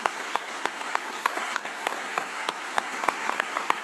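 Audience applauding. One close clapper stands out in sharp, evenly spaced claps about three a second.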